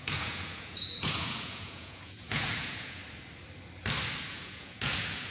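A basketball bouncing on a hardwood gym floor, about seven irregular bounces, each with a long echoing decay. Between them come high-pitched sneaker squeaks on the floor.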